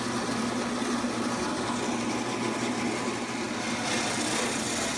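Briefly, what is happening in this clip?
Guide Gear meat band saw running steadily, its blade cutting through deer ham and loin, meat and bone. The cutting turns harsher at times.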